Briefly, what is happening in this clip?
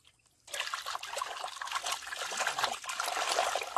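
Chicken wing pieces being washed by hand in a steel bowl of river water: water sloshing and splashing as the hand stirs and rubs the meat.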